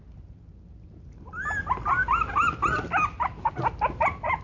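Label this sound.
puppy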